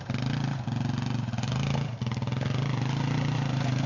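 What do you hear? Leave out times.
Yamaha XT225 Serow's single-cylinder four-stroke engine running at low, fairly steady revs as the trail bike picks its way slowly over rough forest ground.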